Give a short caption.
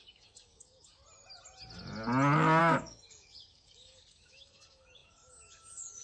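Cow mooing.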